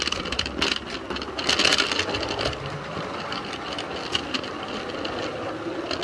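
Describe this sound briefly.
16mm-scale model train heard from one of its own wagons: a Roundhouse 0-6-0 electric loco and tipper wagons running on garden-railway track.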